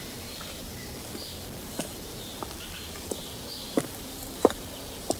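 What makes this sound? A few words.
footsteps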